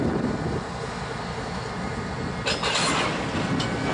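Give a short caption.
Union Pacific diesel-electric locomotive passing slowly at close range, its engine running with a steady whine above it and the rumble of wheels on rail.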